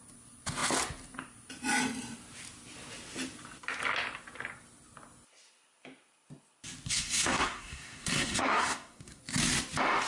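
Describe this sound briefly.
Kitchen knife chopping and slicing vegetables (pumpkin, onion) on a wooden cutting board: separate sharp chops with pauses between them.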